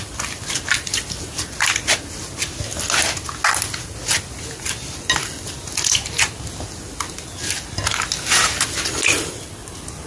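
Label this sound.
slime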